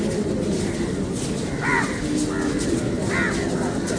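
Crows cawing: two loud caws about two seconds and three and a half seconds in, with fainter calls between, over a steady low background noise.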